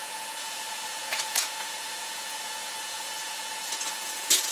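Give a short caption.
Hands working electrical wires on a fluorescent light fixture, cutting and handling them.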